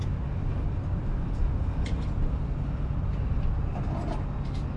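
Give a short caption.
Retro ramen vending machine running as it prepares a bowl: a steady low hum.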